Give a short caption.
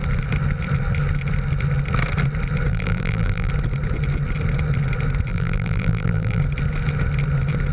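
A motor vehicle's engine drones steadily at an even cruising speed, with a constant rush of road and air noise that neither rises nor falls.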